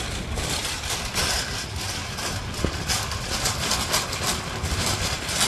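A vehicle running: a loud, steady rush of engine and road noise with no clear pitch.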